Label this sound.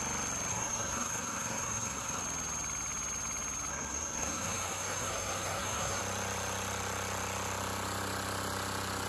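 model engine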